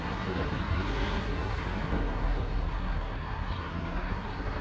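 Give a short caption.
Street traffic: car engines and tyres passing, over a steady low rumble.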